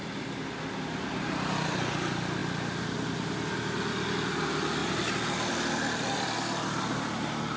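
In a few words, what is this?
motor vehicle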